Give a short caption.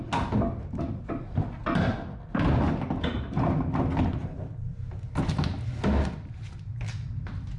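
The plastic front bumper cover of a 2015 Kia Optima is worked loose and popped out of its retaining clips, giving an irregular run of thunks and knocks with a steady low hum underneath.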